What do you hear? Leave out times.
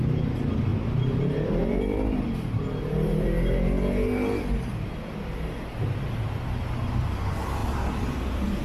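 Road traffic beside a city street.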